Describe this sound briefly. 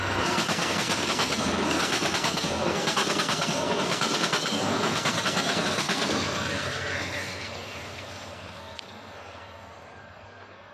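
Passenger train passing at speed close by.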